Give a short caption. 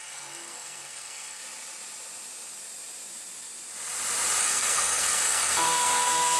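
CNC milling machine cutting a cast-iron brake rotor with an end mill.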